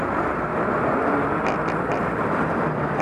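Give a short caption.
Heavy road traffic heard from a moving bicycle: lorry and car engines running close alongside, their notes rising and falling now and then over a steady rumble of tyres and wind.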